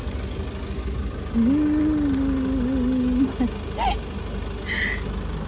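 Car engine idling with a steady low rumble. About one and a half seconds in, a held humming tone lasts around two seconds, followed by a couple of short, higher voice sounds.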